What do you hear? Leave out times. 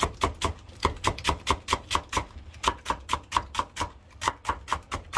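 Kitchen knife chopping napa cabbage into thin strips on a cutting board.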